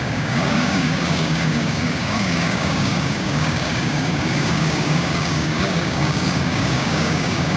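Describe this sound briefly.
Several motocross bike engines racing and revving, their pitches rising and falling over one another as the bikes accelerate and pass.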